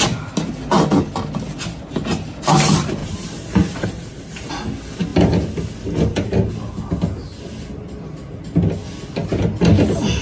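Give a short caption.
Handling noise at the back of a washing machine: irregular knocks, clunks and rubbing as the hoses and fittings are gripped and wiped with a cloth.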